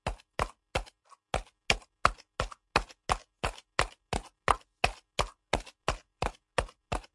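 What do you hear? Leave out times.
A horse's hooves trotting on concrete.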